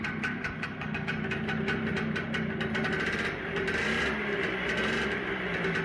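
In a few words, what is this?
moped engine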